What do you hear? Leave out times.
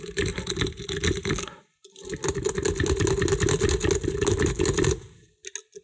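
Wave rake scraped rapidly in and out of the keyway of a Castle 18-pin brass padlock under tension, a fast run of small metallic clicks as it skips over the pins.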